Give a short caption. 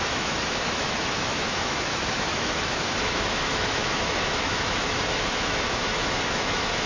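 Loud, steady static hiss covering the whole recording, with no words coming through.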